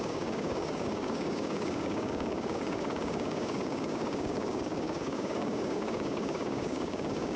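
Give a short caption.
Boeing Vertol H-46 Sea Knight tandem-rotor, twin-turbine helicopter hovering with a slung cargo load: a loud, steady rotor and turbine noise with no breaks.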